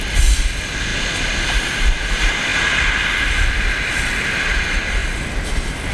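Small waves breaking and washing up a shingle beach, the wash swelling through the middle and easing near the end, over low, gusty rumbling of wind on the microphone.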